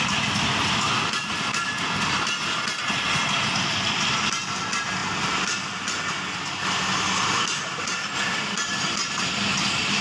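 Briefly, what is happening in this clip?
A diesel locomotive runs as it approaches.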